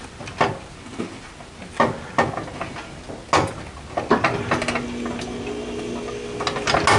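Aluminium pressure-canner lid being twisted shut on its pot: scattered light metal clicks and knocks, the loudest about three-quarters of the way through. A faint steady hum comes in about halfway.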